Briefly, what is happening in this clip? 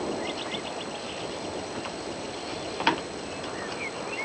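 Outdoor night ambience.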